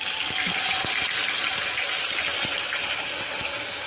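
A wet ground paste of onion, tomato, cumin and dried coconut sizzling and crackling in hot oil, the sizzle slowly dying down toward the end.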